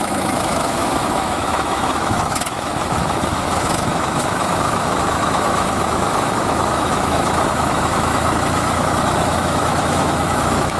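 Diesel tractor engines running steadily under load as a line of tractors hauls through deep mud.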